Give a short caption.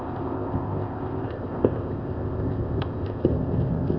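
A bicycle riding along wet tarmac: steady tyre and wind noise on the microphone, with the bike rattling and clicking over the rough surface.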